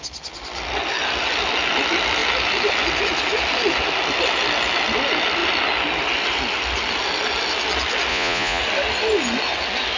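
Steady static hiss from a Sihuadon R-108 portable radio being tuned between stations, rising in about a second after the broadcast voice cuts off, with faint wavering tones in the noise.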